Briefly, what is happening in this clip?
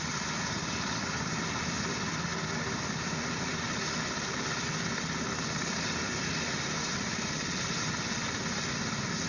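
UH-60 Black Hawk helicopter running on the ground, its twin turboshaft engines and main and tail rotors turning at speed before lift-off. The sound is loud and steady, with no change in pitch or level.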